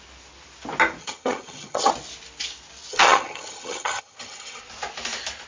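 Thin bentwood sieve rims being handled and set down on a metal-topped workbench: a run of wooden knocks and clatters, with one sharp, loud knock about three seconds in.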